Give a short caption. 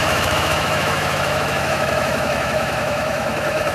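Kubota RT140 walking tractor's single-cylinder diesel engine running hard under load while its wheels churn in the mud.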